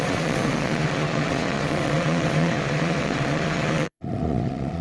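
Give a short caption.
Steady background drone of factory machinery with wind rumbling on the microphone.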